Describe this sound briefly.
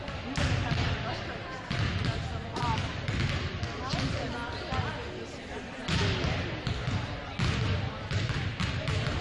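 Several basketballs bouncing irregularly on a hardwood gym floor, many overlapping thuds, over indistinct voices of people talking in the gym.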